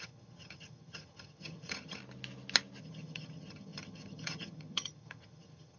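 Boiled potato rubbed against a small handheld stainless-steel grater: faint, repeated scraping strokes, with a sharper click about two and a half seconds in.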